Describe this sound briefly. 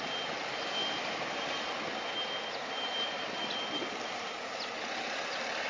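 Heavy cargo-handling machinery running.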